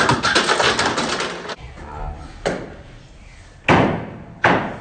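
A run of sudden knocks and slams, each dying away quickly: a dense clatter at first, then single strikes about a second apart. These are objects pulled in by the MRI scanner's live superconducting magnet striking the scanner.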